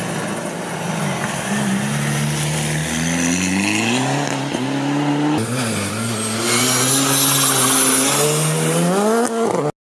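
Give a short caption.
Rally car engines accelerating hard, the pitch climbing in steps and dropping back at each gear change.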